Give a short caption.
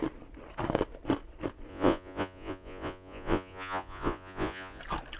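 Close-miked crunching and chewing of ice blocks coated in matcha powder: a dense run of crisp, crackly bites and chews.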